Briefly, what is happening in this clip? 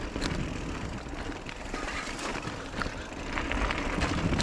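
Mountain bike riding down a rocky dirt singletrack: tyres crunching over gravel and stones, with the bike and its gear rattling over bumps and wind rushing over the microphone.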